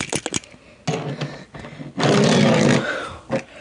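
Handling noise on a phone's microphone as the camera is moved: a quick run of clicks at the start, then rustling with a louder rubbing burst in the middle.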